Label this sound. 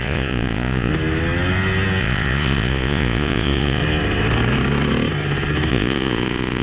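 dirt bike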